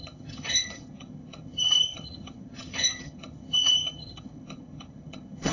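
Clock ticking, given as a ringing tick-tock that alternates a higher and a lower tone about once a second, with faint quicker ticks between. Near the end come a few sharp knocks.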